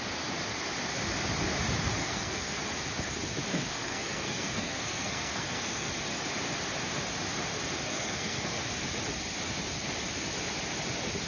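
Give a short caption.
Ban Gioc waterfall's many cascades of falling water rushing as a steady, even roar.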